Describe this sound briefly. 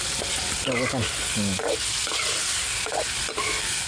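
Hot oil sizzling steadily around banana worm larvae frying in a metal pan.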